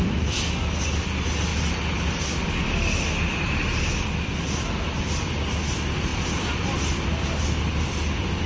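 Heavy diesel engine running steadily at low revs, with a short knock right at the start.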